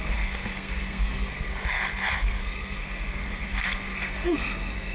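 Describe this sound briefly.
Wind buffeting the microphone of a camera carried by a parasailer high above the water, heard as a steady low rumble.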